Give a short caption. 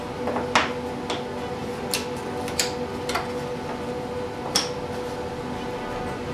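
Thin laser-cut plywood parts clacking and tapping against each other and the plywood bench as they are handled: about a dozen sharp wooden knocks at irregular intervals, over a steady background drone.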